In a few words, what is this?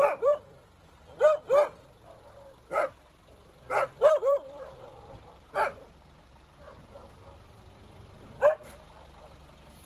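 dog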